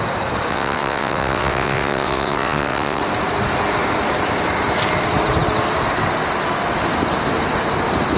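Electric model biplane's brushless motor and propeller running in flight, a thin whine under a steady rushing noise.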